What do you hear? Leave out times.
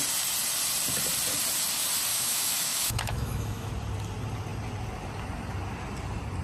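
Beef cubes, mushrooms, onion and zucchini sizzling on a hot grill pan.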